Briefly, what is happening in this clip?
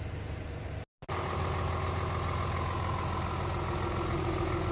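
Scania R tractor unit's diesel engine idling, heard from inside the cab.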